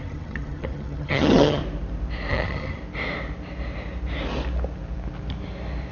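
A woman crying: a sharp gasping intake of breath at the start and another loud breath about a second in, then several quieter shaky sobbing breaths.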